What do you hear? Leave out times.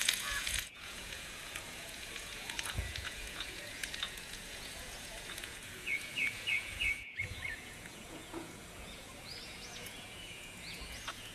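Small birds chirping and calling over and over, with a few light clicks here and there.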